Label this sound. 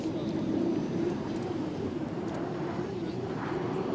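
hydroplane engine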